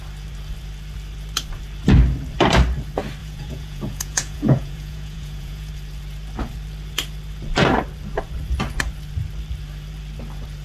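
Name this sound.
spice shaker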